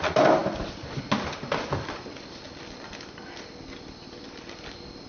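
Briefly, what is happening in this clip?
Foam takeaway containers and other small items set down on a wooden coffee table, with handling rustles.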